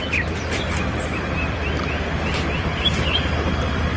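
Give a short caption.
Small birds chirping now and then over a steady outdoor background hiss.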